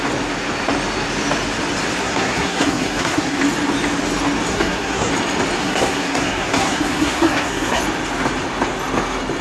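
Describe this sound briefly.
Wooden-bodied heritage passenger carriages rolling past, their wheels clicking over the rail joints above a steady rolling rumble.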